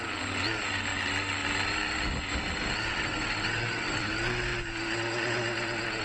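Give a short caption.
Quadcopter motors and propellers running, heard from a camera on the craft: a steady multi-pitched drone.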